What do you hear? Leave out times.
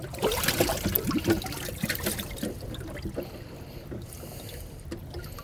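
Water splashing and trickling in a bass boat's livewell as a bass is handled in it, in small irregular sloshes.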